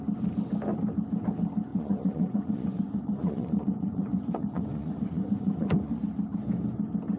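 Small fishing boat's engine running steadily, a low, even throb, with a single sharp knock about five and a half seconds in.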